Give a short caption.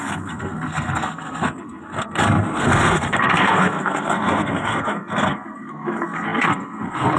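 Solar 130 wheeled excavator's diesel engine running under hydraulic load while its steel bucket scrapes and digs through stony soil against a large stone.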